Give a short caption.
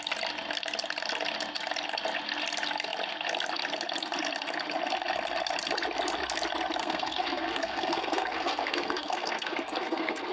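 Water streaming steadily from a countertop reverse osmosis dispenser's spout into a measuring cup, as the unit flushes out its storage tank.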